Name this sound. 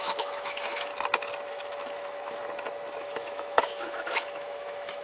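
antenna tuner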